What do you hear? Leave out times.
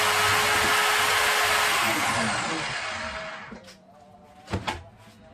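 Circular saw mounted under a homemade saw table running free with a steady whine.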